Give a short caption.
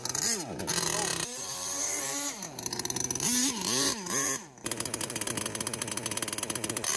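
Small two-stroke petrol engine of an HPI Savage XL Octane RC monster truck being revved up and down in repeated throttle blips, with stretches of fast running between them, as it warms up.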